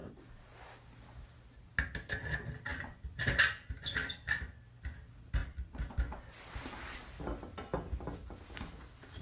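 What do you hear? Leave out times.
Portable gas cartridge stove burner.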